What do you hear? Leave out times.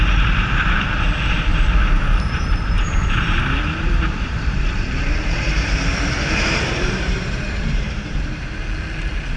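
Road traffic at a busy junction: car, van and truck engines moving past close by, with an engine note gliding up and down a few times as vehicles pull away, heard through a camera's microphone.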